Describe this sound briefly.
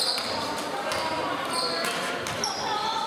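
Spectators talking in an echoing school gym, with a basketball bouncing on the hardwood court.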